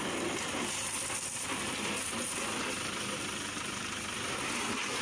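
Pressure washer spraying water, a steady hiss with the washer's motor running underneath.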